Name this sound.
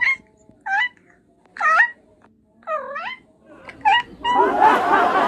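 cat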